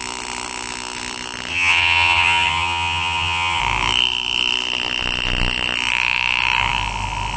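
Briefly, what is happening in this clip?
Power engraving handpiece buzzing steadily as its graver cuts bright-cut petals into a silver-overlaid copper rivet.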